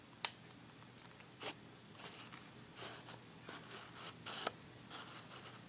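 Handling noises from a Canon EF-S 18-55mm kit lens being turned in the hands: one sharp click a little under half a second in, then a run of short scrapes and scratchy rubs over the next few seconds.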